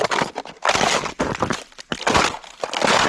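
Thin ice crunching and cracking under boots fitted with Kahtoola MICROspikes, about four footsteps that break the ice sheet with a sound like shattering glass.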